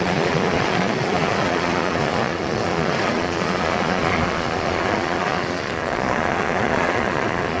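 Titan roller coaster train rattling steadily on its track as it is hauled up the lift hill.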